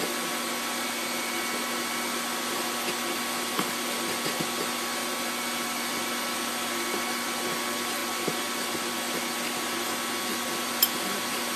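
Steady whirring hum of a countertop air fryer's fan running, with a faint constant whine in it. A few faint light clicks from hands working shrimp in a glass dish of breadcrumbs.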